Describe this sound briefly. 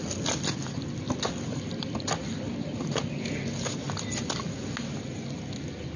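Short-handled hoe chopping into hard, clumpy soil.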